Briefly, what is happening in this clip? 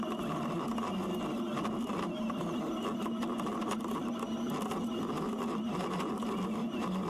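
A Kubota SVL97-2 compact track loader running a disk mulcher.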